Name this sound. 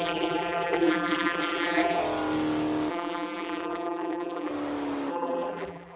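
car engine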